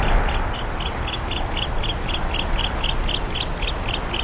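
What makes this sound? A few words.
animal call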